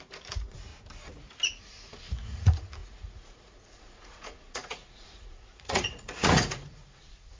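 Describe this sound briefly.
Interior door being handled: clicks of the knob and latch and several thuds.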